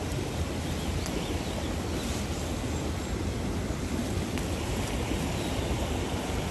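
Steady rushing outdoor noise with a low rumble, and a few faint clicks.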